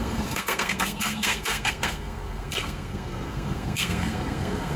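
Metal spatula clacking and scraping against a steel wok as fried rice is scooped out and served. A quick run of clicks comes in the first two seconds, then single knocks a few times.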